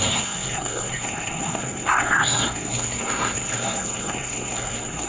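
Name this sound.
insect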